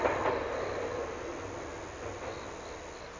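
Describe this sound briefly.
A train crossing a high steel trestle viaduct, heard from afar.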